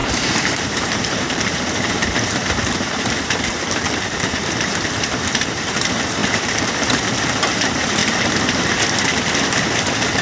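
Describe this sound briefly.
Heavy rain pouring down onto a paved road and driveway, a steady, dense hiss of drops splashing on wet asphalt and grass.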